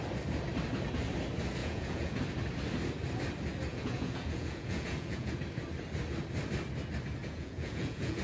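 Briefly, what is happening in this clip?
CSX freight cars, including tank cars, hoppers and boxcars, rolling past at close range with a steady clatter of steel wheels on the rails.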